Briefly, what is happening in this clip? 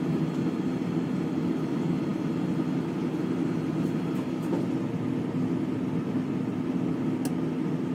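A steady low mechanical hum with a faint steady tone in it. A few small clicks sound over it.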